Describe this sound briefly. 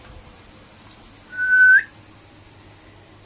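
Rose-ringed parakeet whistling.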